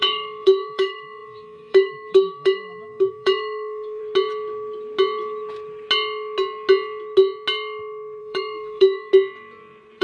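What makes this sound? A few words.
camel bell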